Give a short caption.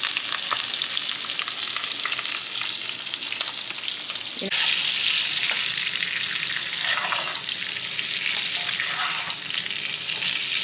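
Ribeye steak frying in a skillet of melted butter and garlic, a steady loud sizzle.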